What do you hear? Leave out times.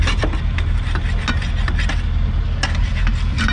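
Irregular crunching and rustling, the sound of footsteps through dry straw stubble, over a steady low rumble.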